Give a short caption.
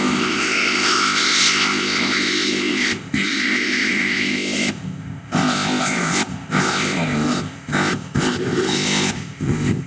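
Old Ford pickup's engine revving hard through a mud pit.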